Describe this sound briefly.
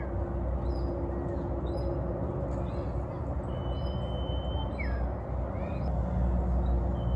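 Common iora singing.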